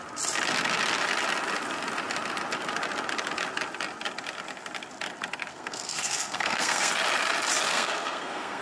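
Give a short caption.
Hundreds of billiard balls and glass marbles rolling and clattering down a sloped perforated board in a dense, continuous rattle of clicks.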